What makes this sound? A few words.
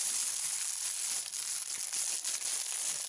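plastic bag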